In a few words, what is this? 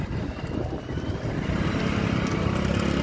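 motorcycle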